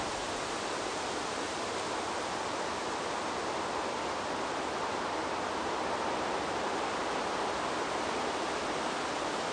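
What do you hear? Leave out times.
A steady, even rushing hiss that does not change.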